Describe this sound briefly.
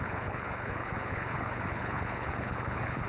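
Large audience applauding: many hands clapping together.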